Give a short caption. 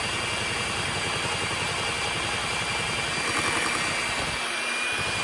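Electric hand mixer running steadily with a high motor whine, its beaters whipping a thick shea butter mixture in a stainless steel bowl.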